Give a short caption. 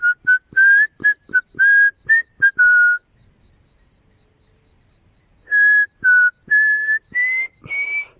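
A faint, steady, high insect trill of rapid pulses.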